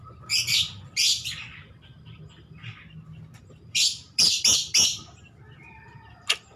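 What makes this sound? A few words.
lovebird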